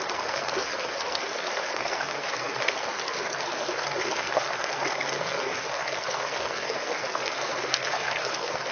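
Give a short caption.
River water running and trickling, a steady even rush.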